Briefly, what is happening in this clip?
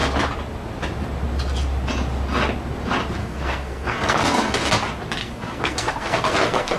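Lay's potato chip bags crinkling and rustling in short, irregular crackles as they are handled, swapped and reached into.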